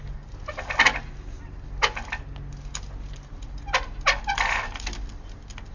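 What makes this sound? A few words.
flagpole pulley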